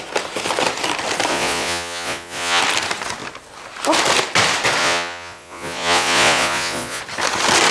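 Brown kraft packing paper rustling and crinkling in irregular surges as it is pulled out of a cardboard box and lifted in long strips, loudest near the end.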